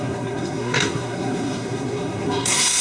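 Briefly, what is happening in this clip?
Surgical power drill boring through a drilling jig into a dog's tibia, making holes for the TTA plate screws.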